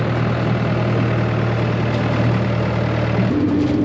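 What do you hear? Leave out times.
Tractor-drawn bean picker running: its picking reel, conveyor and debris fan, with the pulling tractor's engine, make a steady mechanical drone with a held hum.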